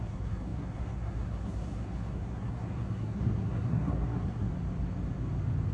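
A vehicle engine running steadily nearby, a low hum that grows a little louder about halfway through.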